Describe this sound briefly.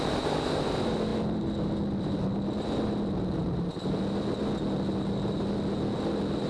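Dirt-track race car's engine running hard at high revs, heard from inside the cockpit, its pitch dipping briefly a few times as the car slows for the turns. A thin steady high whine runs along with it.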